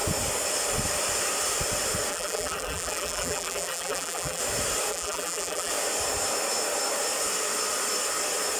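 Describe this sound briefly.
Handheld hair dryer running steadily as it dries a wet Chihuahua puppy's coat.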